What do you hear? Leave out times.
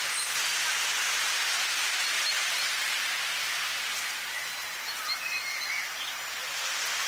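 Gentle ocean waves lapping and washing over a shallow sandy beach.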